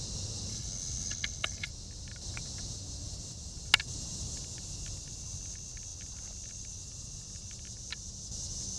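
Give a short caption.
Evening insect chorus: a continuous high trill that swells and fades in places.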